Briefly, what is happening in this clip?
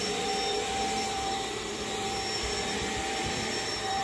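Cordless stick vacuum with a motorised carpet brush head running steadily as it is pushed over carpet: a steady rushing drone with a constant high whine, and a few short low thumps.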